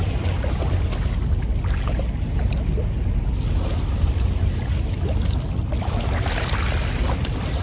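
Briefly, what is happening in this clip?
Small lake waves washing and breaking on a stony shore, swelling and fading a few times.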